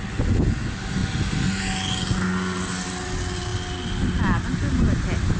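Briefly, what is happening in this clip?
City street traffic: a steady rumble of passing road vehicles.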